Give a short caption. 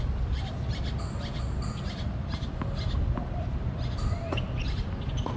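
Birds chirping and calling around the court.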